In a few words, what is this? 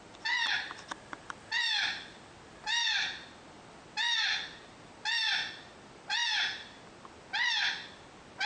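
parrot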